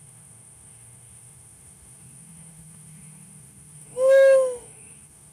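Pink-headed fruit dove giving one loud hooting note about three and a half seconds in, lasting just over half a second and dropping slightly in pitch at its end, played as a lure call. A faint steady high hiss and low hum run underneath.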